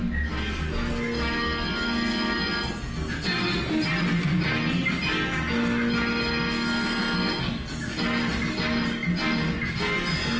Ascolto il tuo cuore, città. I listen to your heart, city. Several Chapters **SCROLL DOWN FOR ALL RECORDINGS - “La flânerie après quatre mois aux temps du COVID19”: Soundwalk
“La flânerie après quatre mois aux temps du COVID19”: Soundwalk
Chapter CXVI of Ascolto il tuo cuore, città. I listen to your heart, city
Friday, July 10th, 2020. Walking in the movida district of San Salvario, Turin; four months after the first soundwalk during the night of closure by the law of all the public places (at 6 p.m.: March, 10th) due to the epidemic of COVID19.
Start at 10:21 p.m., end at h. 10:59 p.m. duration of recording 38’19''
As binaural recording is suggested headphones listening.
The entire path is associated with a synchronized GPS track recorded in the (kml, gpx, kmz) files downloadable here:
Go to Chapter I, March 10th start at 7:31 p.m., end at h. 8:13 p.m. duration of recording 40'45''. Different hour but same sun-time as on March 10th sunset was at 6:27 p.m., today, July 10th is at 9:17 p.m.
Piemonte, Italia